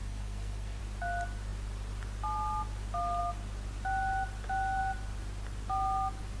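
Telephone touch-tone dialing: six keypad beeps, each a two-note DTMF tone of about half a second, dialing out a number before a call. A steady low electrical hum sits underneath.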